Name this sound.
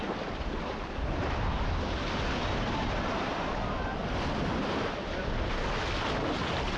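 sea waves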